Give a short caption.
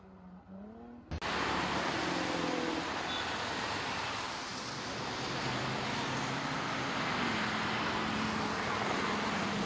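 A sports car's engine revving as it pulls away.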